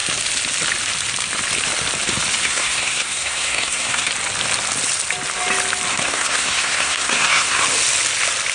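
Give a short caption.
Goat meat pieces and potatoes sizzling and frying in a wide metal pan, stirred with a spatula that scrapes across the pan.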